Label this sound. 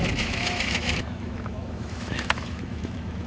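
engine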